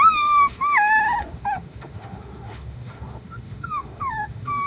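A four-week-old dachshund puppy crying in a run of short, high-pitched whines. The whines are loudest in the first second and a half, then fainter and shorter.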